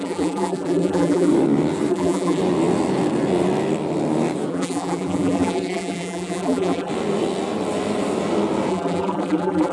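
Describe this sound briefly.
Several underbone (bebek) motorcycles racing on a dirt grasstrack, their engines overlapping in a continuous loud drone that rises and falls in pitch as the riders open and close the throttle.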